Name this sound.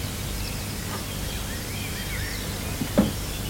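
ambience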